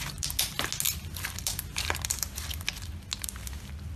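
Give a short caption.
Glossy bead-filled slime being stretched and squeezed in the hands, giving a run of sharp clicks and crunches from the beads.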